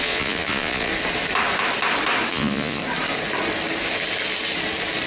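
Food sizzling as it fries in pans on the stove, with a short run of metal utensil clatters against the pans about one and a half seconds in.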